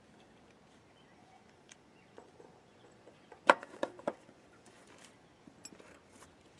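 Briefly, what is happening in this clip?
Scattered metallic clicks and clinks as a steel winch cable, its thimble and wedge-clamp parts are handled and fitted together.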